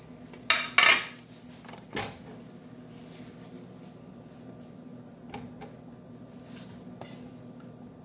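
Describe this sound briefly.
Kitchenware clattering as a skillet of food is turned out onto a plate.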